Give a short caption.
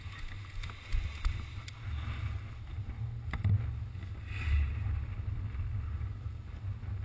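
Wind buffeting a head-mounted camera's microphone in paraglider flight: a steady low rumble, with a few sharp knocks.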